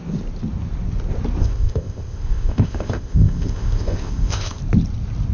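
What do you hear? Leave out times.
Water splashing and lapping around a kayak, with wind rumbling on the microphone.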